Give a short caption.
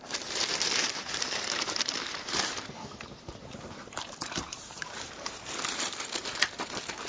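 Dogs biting and crunching raw baby carrots, with crisp cracking chews.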